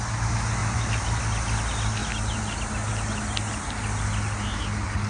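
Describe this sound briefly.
Outdoor ambience: a steady low hum under a constant rushing hiss, with faint scattered bird chirps.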